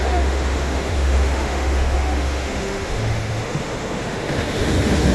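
Sea surf washing onto a sandy beach: a steady rush of waves, with a low rumble of wind on the microphone.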